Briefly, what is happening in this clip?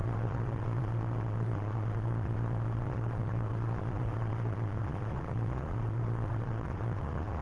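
Tecnam Astore's Rotax 912 flat-four engine and propeller in flight, heard from inside the cockpit as a loud, steady drone.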